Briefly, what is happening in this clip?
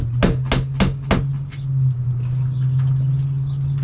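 Hammer driving nails into a house wall while siding is installed.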